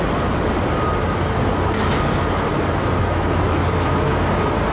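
Steady low vehicle rumble over city noise, with a single sharp knock about two seconds in.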